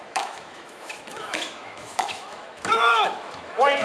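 Pickleball rally: paddles striking the plastic ball, a series of four or five sharp pops under a second apart.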